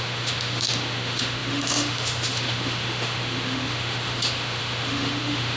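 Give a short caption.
Prawn shells cracking and clicking as they are peeled by hand: a handful of short, sharp clicks scattered through.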